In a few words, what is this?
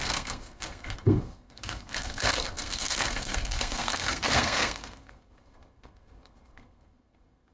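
foil wrapper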